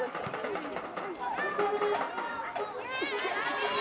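Several high voices of footballers and spectators shouting and calling out during play on a football pitch, overlapping one another, over a thin steady held tone that comes and goes.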